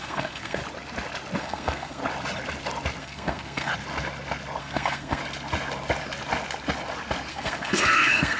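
Water sloshing and splashing as English Springer Spaniels paddle through a lake, with irregular small splashes. Near the end a short, louder high-pitched cry cuts through.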